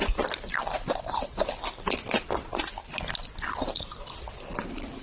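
Close-miked chewing of soft chocolate layer cake: a dense, irregular run of short mouth clicks and smacks.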